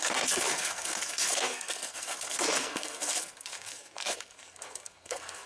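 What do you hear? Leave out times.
Medieval sword-and-shield sparring in armour: a rapid series of sword blows clattering against shields, helmets and plate, with armour clinking as the fighters move.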